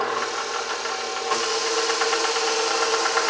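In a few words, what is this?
stand mixer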